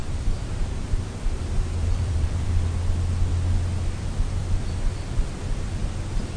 Projekt „Dźwięk zastygły w czasie” jest twórczym poszukiwaniem w muzyce narzędzi do wydobycia i zmaterializowania dźwięku zaklętego w historii, krajobrazie, architekturze piastowskich zamków Dolnego Śląska. Projekt dofinansowany ze środków Ministerstwa Kultury i Dziedzictwa Narodowego.
Płonina, Poland